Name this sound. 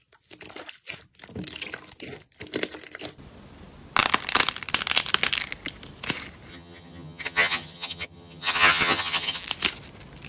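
slime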